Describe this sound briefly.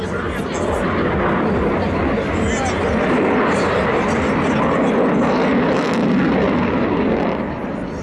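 A Sukhoi Su-57 fighter flying a display overhead.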